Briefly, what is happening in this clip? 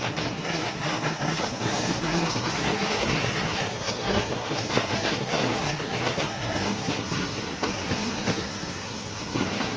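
The Partizan waterfall, a 4 to 6 m cascade, pouring into its plunge pool.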